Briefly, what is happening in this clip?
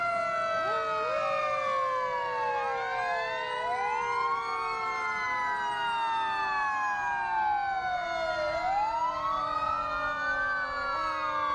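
Several fire truck sirens wailing at once, their rising and falling sweeps overlapping.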